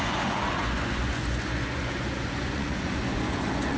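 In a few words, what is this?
ambient noise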